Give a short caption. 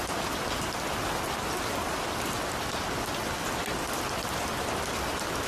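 Steady rain falling, an even hiss with a few sharper, louder drip clicks now and then.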